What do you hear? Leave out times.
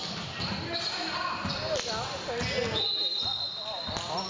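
Indoor basketball game on a hardwood court: a ball bouncing and players' voices calling out, echoing in the large hall. A few short high whistle blasts.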